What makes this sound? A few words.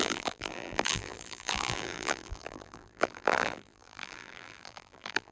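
skis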